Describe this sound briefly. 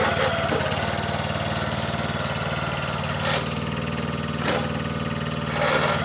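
Iseki KVR70 cultivator's single-cylinder petrol engine (Iseki FE-170G) running steadily just after starting, with a few sharp clicks and clunks as its controls are worked.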